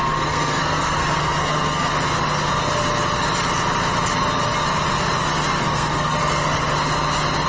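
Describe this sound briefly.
Steady machinery noise of a ship's engine room: a constant low hum under an even hiss, with no change in level.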